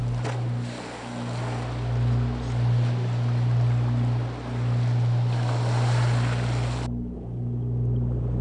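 A boat's engine running with a steady low hum, over the wash and splash of sea water; the water hiss drops away about six and a half seconds in while the hum carries on.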